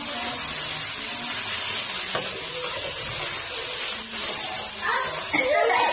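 Genjer (yellow velvetleaf) greens stir-frying in a hot wok: a steady sizzle, with a few light scrapes and taps of a metal spatula against the pan as they are turned.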